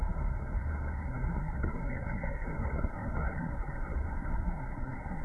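Steady low rumble of outdoor background noise, with no bird calls.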